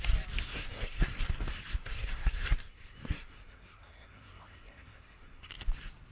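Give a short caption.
Camera handling noise.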